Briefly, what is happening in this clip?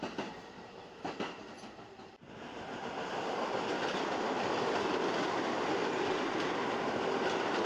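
A New York City subway train accelerating, its motor whine rising in pitch as the clickety-clack of wheels over rail joints quickens.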